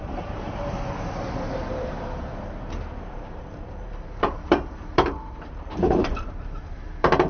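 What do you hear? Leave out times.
Highway traffic passing on the interstate: vehicles sweep by one after another, each swelling and fading over a steady low rumble.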